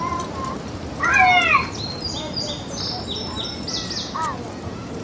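Birds singing and calling. About a second in comes a louder call of several falling notes, followed by a quick run of short, high notes.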